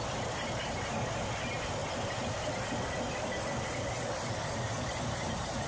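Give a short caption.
A jaw crusher module running with a steady, unchanging mechanical noise that carries a faint high whine. No distinct crushing impacts or glass breaking can be picked out.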